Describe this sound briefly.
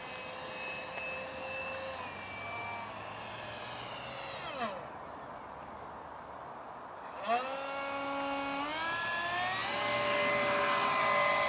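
Electric ducted fans of an RC XB-70 Valkyrie model whining, the pitch stepping up and down as the throttle is worked.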